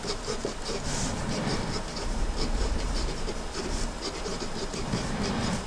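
Felt-tip marker scratching across paper in many short strokes as capital letters are written; faint.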